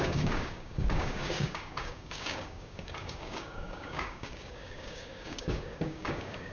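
Handling sounds on a wooden worktable: paper and a cloth rustling and being pressed down, with several soft knocks, the loudest a little over half a second in.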